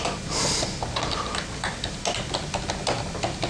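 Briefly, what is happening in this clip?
Computer keyboard typing.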